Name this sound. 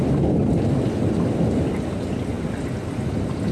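thunder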